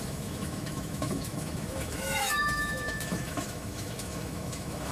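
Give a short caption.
Close-up kitchen handling with no speech: fresh herbs rustling as they are pressed into a stone mortar.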